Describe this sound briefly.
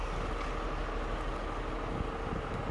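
Steady motor-vehicle rumble with a constant hum held throughout, like passing traffic.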